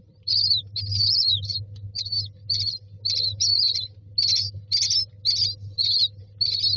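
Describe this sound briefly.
Common myna nestlings begging for food.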